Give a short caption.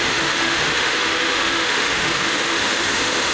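MerCruiser 4.3-litre MPI V6 sterndrive engine started and run.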